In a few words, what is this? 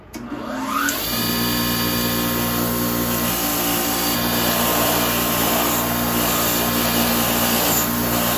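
bench grinder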